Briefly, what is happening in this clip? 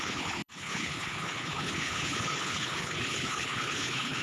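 Steady highway traffic on a rain-wet road: tyres hissing on wet asphalt.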